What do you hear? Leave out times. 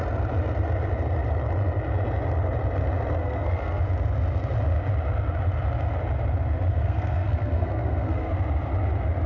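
Jet engines of two Dassault Mirage 2000 fighters running loud and steady on the runway, a deep rumble with a faint whine over it.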